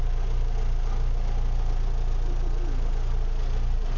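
Fiat Palio 1.3 16V four-cylinder engine idling steadily on a homemade PIC-based sequential fuel-injection ECU.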